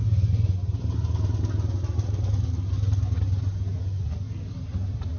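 An engine running steadily with a low hum, loudest about half a second in and then slowly fading.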